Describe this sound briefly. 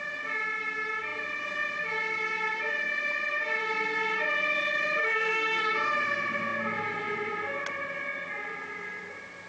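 Fire engine's two-tone siren alternating between a high and a low note, growing louder as the truck approaches.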